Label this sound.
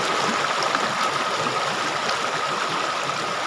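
stream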